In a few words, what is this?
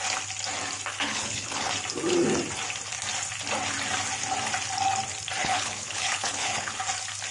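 frying oil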